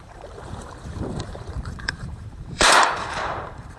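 A single shotgun shot, sharp and loud, about three-quarters of the way in, its report fading over about a second. Before it, faint rustling of reeds brushing the camera.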